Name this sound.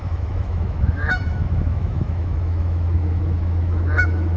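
goose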